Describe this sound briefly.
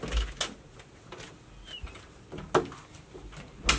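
A few separate knocks and clicks of a wooden interior toilet door being handled, with footsteps.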